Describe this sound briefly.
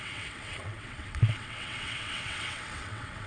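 Skis hissing over groomed corduroy snow while descending a ski run.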